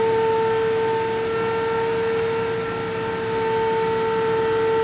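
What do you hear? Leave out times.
Raymond swing reach truck's electric hydraulic pump whining steadily as the operator's platform is lifted up the mast.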